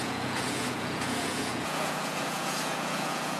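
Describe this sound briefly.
High-pressure washers spraying military vehicles: a steady hiss of water with a machine hum underneath that shifts in pitch several times.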